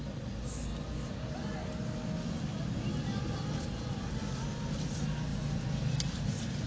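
Steady low rumble of a motor vehicle running nearby, with faint voices in the background and one light click about six seconds in.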